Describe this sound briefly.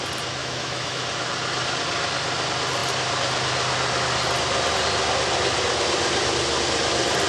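Norfolk Southern GE diesel freight locomotives, with an ES44DC leading, running as they approach and draw level, growing steadily louder. Steady engine drone with rolling wheel and rail noise.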